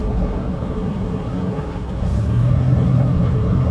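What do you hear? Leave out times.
Engine and road noise inside a 3rd-generation Toyota 4Runner's cabin as it drives down a sandy beach track.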